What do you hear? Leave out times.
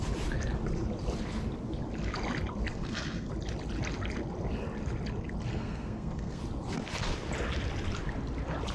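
Steady low rumble of wind on the microphone.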